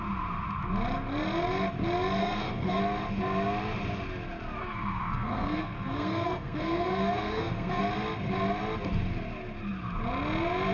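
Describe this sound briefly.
Drift car's engine revving hard.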